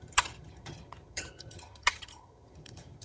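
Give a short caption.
Budgerigars' beaks biting and cracking seeds from a hand-held seed cookie.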